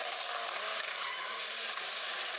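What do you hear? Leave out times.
Mitsubishi Lancer Evolution rally car heard at a distance, its engine revving faintly under a steady loud hiss as it slides through donuts.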